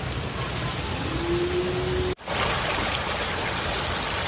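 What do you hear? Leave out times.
Floodwater pouring over a low concrete weir and churning over rocks below: a steady rushing of falling water.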